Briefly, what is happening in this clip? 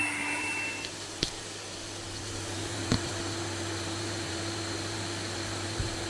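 Canister vacuum cleaner running steadily, pulling air through a homemade cyclone dust separator.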